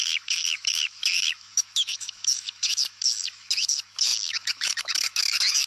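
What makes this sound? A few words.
swiftlet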